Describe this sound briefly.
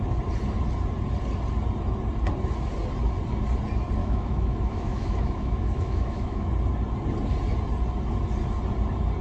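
Steady low rumble of indoor pool-room machinery, with a few constant hum tones on top.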